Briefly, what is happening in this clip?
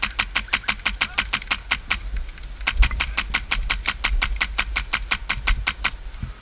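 Airsoft rifle with a Polarstar compressed-air (HPA) engine firing full-auto bursts, a rapid, evenly spaced stream of sharp shots. There are four bursts.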